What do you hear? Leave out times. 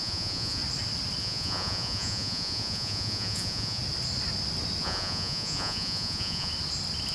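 Insects trilling in one steady, unbroken high-pitched drone.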